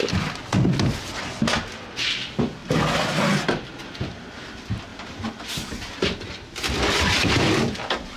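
Scattered knocks, clicks and rustling of handling noise in a small wooden shed: a door being opened and a slatted wooden drying frame being moved about.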